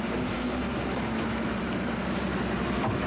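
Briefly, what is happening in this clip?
Diesel engine of a Hyundai R140W wheeled excavator idling steadily, its hum wavering slightly in pitch.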